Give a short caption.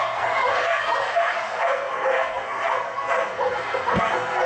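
Many dogs at a flyball race barking nonstop.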